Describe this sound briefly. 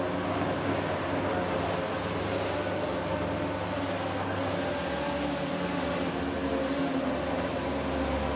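Electric blowers on several homemade hovercraft running together: a steady whirring drone with a few hums of slightly different pitch.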